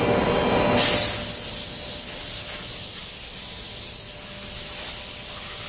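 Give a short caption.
A three-head CNC router running with its dust collection, a steady machine hum with a few sharp clicks.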